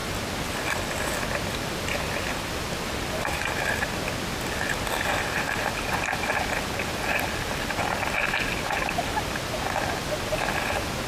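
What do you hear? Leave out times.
Underwater river ambience picked up through a GoPro's waterproof housing.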